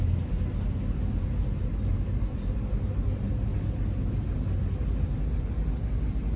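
A vehicle engine idling: a low, steady rumble with no change in speed.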